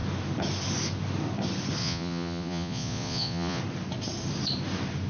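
Marker pen drawing straight lines on a whiteboard: a series of separate scratchy strokes about a second apart, several ending in a short squeak.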